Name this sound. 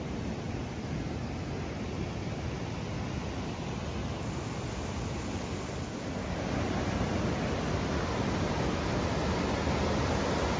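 waterfall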